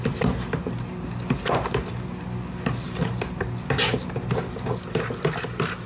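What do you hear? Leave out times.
A spoon stirring condensed cream of mushroom soup, lemon juice and milk together in a bowl, tapping and scraping against the bowl.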